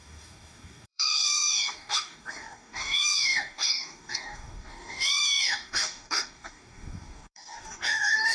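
Husky puppies howling: a run of high, wavering puppy howls, each under a second long, starting about half a second in, then after a brief break near the end more howling.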